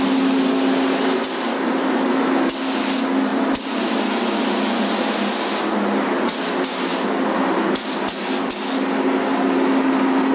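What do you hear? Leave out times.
Gravity-feed automotive paint spray gun hissing as it sprays a car bumper.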